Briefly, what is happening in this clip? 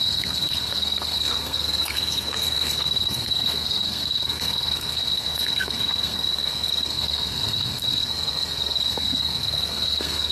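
Crickets chirping steadily, one continuous high trill with a fast fine pulse.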